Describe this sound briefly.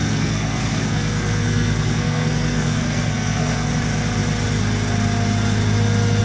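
Large propane-fuelled forklift's engine running steadily at idle.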